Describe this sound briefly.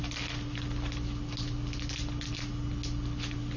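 Small plastic zip-top bag crinkling and rustling in the hands as a bearing is taken out of it.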